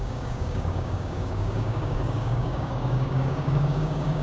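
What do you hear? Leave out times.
Engine of a competition pulling tractor running.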